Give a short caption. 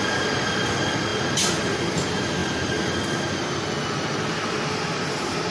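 KTM ETS electric train rolling past close by.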